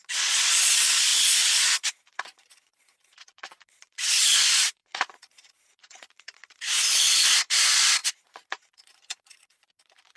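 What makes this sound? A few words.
metal saw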